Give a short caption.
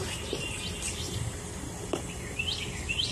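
Small birds chirping: short high chirps scattered throughout, with a couple of lower whistled notes and a few sharp clicks.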